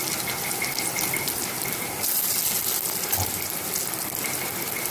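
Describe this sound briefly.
Masoor dal fritters sizzling and crackling as they deep-fry in hot oil in an iron wok. The sizzle grows louder in stretches as more lumps of batter are dropped into the oil.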